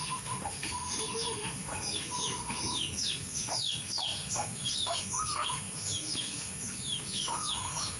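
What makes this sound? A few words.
birds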